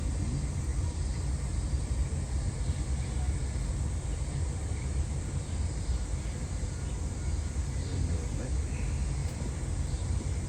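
Steady low rumble of outdoor background noise, with no distinct sound standing out.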